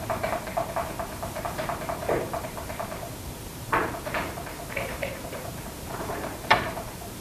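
Light clicks and clacks of backgammon play, with checkers and dice on the board. A quick run of ticks comes first, then two sharper clacks near the end.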